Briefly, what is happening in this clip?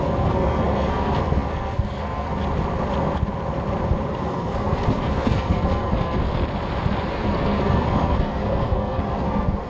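Steady rush of wind buffeting a handlebar-mounted camera's microphone on a road bike descending at speed, mixed with the rolling noise of the tyres on asphalt.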